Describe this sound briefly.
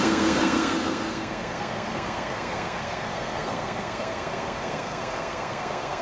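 Large farm harvest machinery running steadily.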